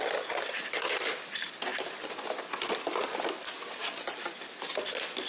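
Clear plastic blister trays of miniature figures being handled and shifted, crinkling and crackling in a dense run of irregular clicks, with a few sharper snaps about a second in and near the end.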